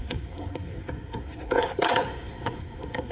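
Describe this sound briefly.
Scattered clicks and light knocks of plastic and metal parts being handled as the small cover over the needle-plate area of a Brother NX450 sewing machine is worked loose and taken off.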